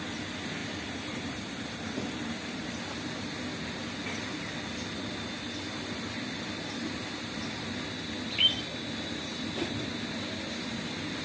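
Steady low outdoor background rumble with a thin, steady high tone running through it, and one short, sharp, high chirp about eight seconds in.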